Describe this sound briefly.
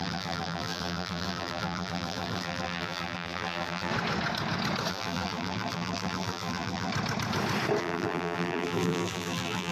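Diesel Petter-type engine running steadily at a rapid, even beat, driving a construction brick hoist.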